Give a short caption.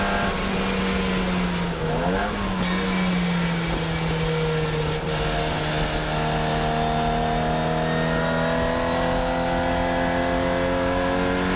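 Race car engine heard from inside the cockpit under hard acceleration, its pitch climbing steadily through the gears.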